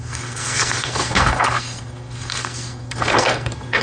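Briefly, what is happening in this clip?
Paper instruction sheets being handled and their pages turned: a few short rustling swishes.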